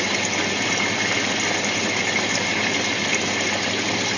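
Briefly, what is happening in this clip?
Bosch washing machine filling.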